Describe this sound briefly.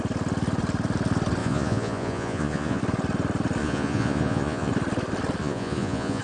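Motorcycle engine running steadily while riding along.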